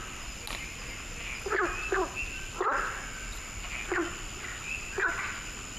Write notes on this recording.
Frogs chirping, Ecological pool, Firefly habitat